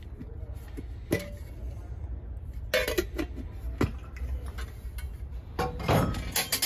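Brass kitchen vessels being handled: a single sharp metallic click, then short runs of clinks and knocks as the lidded brass container's lid and wire handle move and brass pots are shifted on the shelf, busiest near the end.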